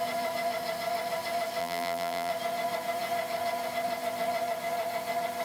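A 4-inch side milling cutter on a Tormach PCNC 1100 CNC mill slotting an aluminum block: a steady, even whine with several overtones over the noise of the cut.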